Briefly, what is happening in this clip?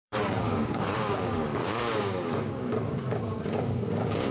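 Yamaha MX King drag bike's tuned single-cylinder four-stroke engine revving hard with a choppy, fast-pulsing beat, the 'helicopter' sound.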